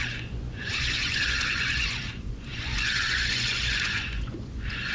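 Spinning reel on a feeder rod being cranked in spells of about a second and a half with short pauses between them, winding in a hooked fish.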